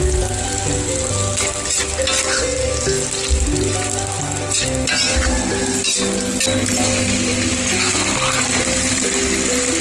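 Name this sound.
frying food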